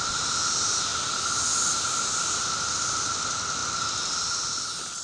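Chorus of 17-year periodical cicadas, males singing to attract females: a loud, steady, hissing drone with a constant high tone, swelling slightly about a half and one and a half seconds in and fading out at the very end.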